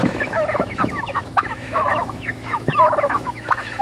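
A crate of chickens making many short, chirping calls, with a few knocks from the crate as it is carried.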